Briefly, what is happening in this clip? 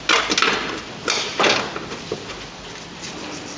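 Scattered metallic clinks and knocks of hand tools and parts as a bolt is tightened and a box is fitted in a car's engine bay.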